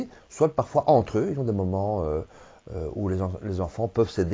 Court-St.-Étienne, Belgique - The school director
The school director is talking about his school to children and he explains what is Nonviolent Communication. This moment is recorded by children (6-8 years).